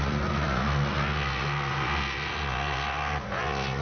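Several side-by-side UTV engines running hard and revving as they race. Their pitch climbs under acceleration about a second in and again near the end.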